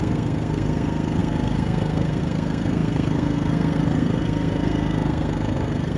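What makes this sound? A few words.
engine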